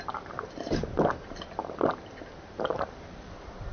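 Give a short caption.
A person gulping a drink from a glass mug, a long run of short swallows at an uneven pace.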